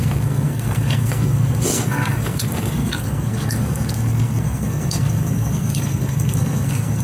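A person eating rice and chicken by hand, with chewing and scattered small clicks and smacks, the sharpest about one and a half seconds in, over a steady low hum.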